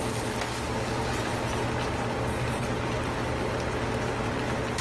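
A steady hum and hiss in a kitchen while fried rice is stirred in a wok, with a few light clicks of a plastic spatula against the pan and a sharper knock near the end.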